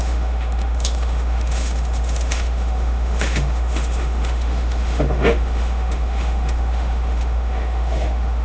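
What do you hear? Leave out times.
Soft, close chewing of a flaky Nunettine puff-pastry cookie, with faint scattered crunches and small mouth sounds over a steady low electrical hum.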